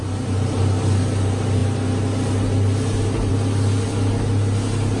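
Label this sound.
outboard motor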